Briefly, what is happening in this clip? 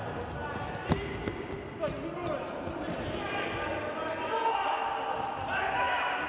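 Futsal players shouting and calling to each other in an echoing gymnasium, with sharp thuds from the ball being kicked on the hard court.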